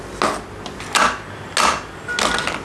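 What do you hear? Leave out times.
Cosmetic packages being set down one by one on a small table, heard as about four sharp knocks.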